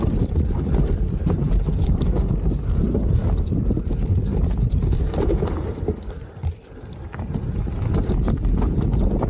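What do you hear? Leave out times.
Full-suspension mountain bike riding down a dirt trail covered in dry leaves, with scattered clicks and knocks from the bike rattling over the ground.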